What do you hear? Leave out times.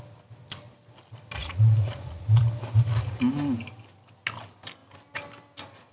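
A person eating up close: slurping and chewing stir-fried water spinach, with two short 'mm' hums.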